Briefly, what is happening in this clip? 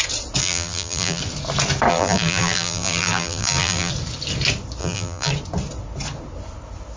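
A spoon stirring diced potatoes and carrots in water in a frying pan: irregular clinks and knocks of the spoon against the pan and the vegetable cubes.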